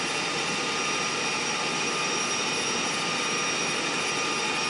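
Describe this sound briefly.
Steady rushing running noise of a moving passenger train, heard from on board.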